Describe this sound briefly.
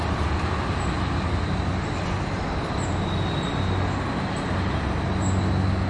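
Steady low rumble of road traffic.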